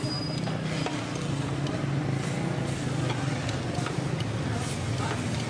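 Flat metal spatulas scraping and clacking on a steel griddle as barbecued chicken is chopped, giving scattered sharp clacks over a steady low din.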